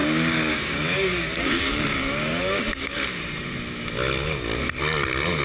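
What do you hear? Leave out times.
Motocross bike engine revving up and down again and again as the rider races through the gears, heard close from a helmet camera, with frequent knocks from the track.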